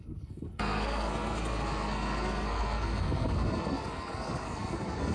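John Deere tractor's diesel engine running close by, cutting in abruptly about half a second in with a loud, steady low hum that grows rougher after a couple of seconds.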